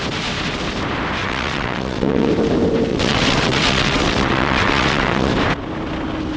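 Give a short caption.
Kawasaki ZX-6R 636 inline-four engine running on the road.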